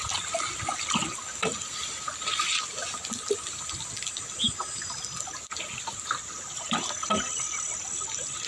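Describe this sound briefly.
Moving river water rushing and trickling along the side of a wooden canoe.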